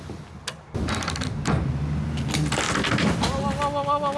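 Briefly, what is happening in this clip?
Pickup tow truck's engine running, its low hum rising and falling in steps, with recurring bursts of noise and scattered sharp clicks and knocks.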